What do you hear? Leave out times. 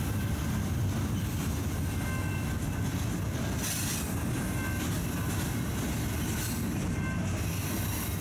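Canadian National freight train rolling past: a steady heavy rumble of wheels on rail.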